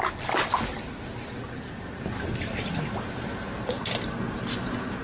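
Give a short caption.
Small water splashes and drips at the edge of a lake.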